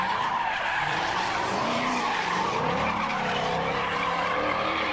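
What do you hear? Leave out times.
Car tyres squealing continuously in a hard skid.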